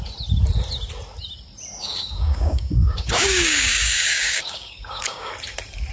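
Footfalls on the grassy bank, then a spinning-rod cast: a swish and the line hissing off the reel for over a second, followed by a single sharp click, the bail snapping shut.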